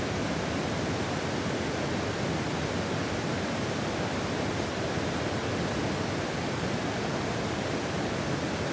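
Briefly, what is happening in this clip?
Broad, low waterfall pouring over a long rock ledge into a river, running at somewhat low flow: a steady, even rush of falling water that does not change.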